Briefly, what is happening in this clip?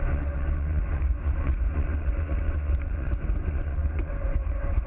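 Loud, steady wind buffeting on a GoPro's microphone from a fast road-bike descent, a deep rumble with a muffled hiss above it.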